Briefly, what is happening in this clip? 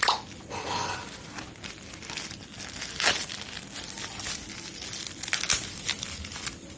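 Hands tearing open a black plastic mailer bag and handling crinkling bubble wrap and foam sheets, in irregular rustles and rips, with several sharp snaps.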